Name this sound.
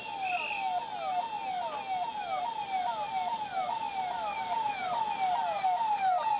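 siren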